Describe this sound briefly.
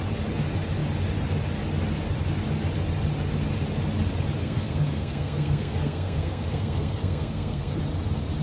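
Steady rushing hiss of a pond fountain's spray falling back onto the water, with a low steady hum underneath.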